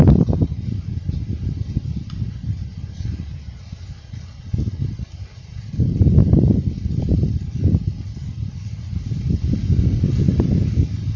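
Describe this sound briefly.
Wind buffeting the microphone outdoors: uneven low rumbling gusts over a faint steady hiss.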